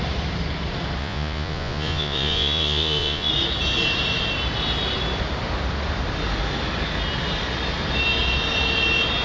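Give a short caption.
Heavy road traffic on a flyover: a steady rumble of truck, car and auto-rickshaw engines and tyres, with short high-pitched sounds coming and going.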